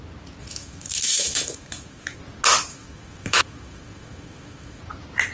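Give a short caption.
Hard plastic cases and small toy containers being handled.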